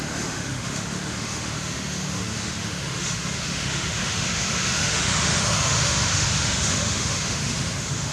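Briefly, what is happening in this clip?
Steady low rumbling background noise.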